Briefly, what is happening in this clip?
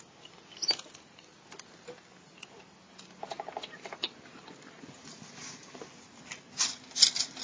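Scraping and tapping from hand work in dry earth.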